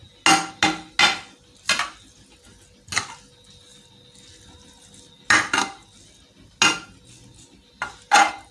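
About ten sharp clinks and knocks against a glazed earthenware dish at irregular intervals, as steamed vermicelli is worked loose in it.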